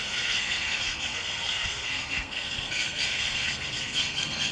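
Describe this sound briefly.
A flock of wild parrots calling, many calls overlapping almost without a break, with a few brief lulls.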